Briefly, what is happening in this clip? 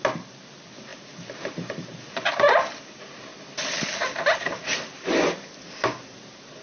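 Dry-erase markers tapping and rubbing on a whiteboard as a face is drawn and a word is written: scattered sharp taps.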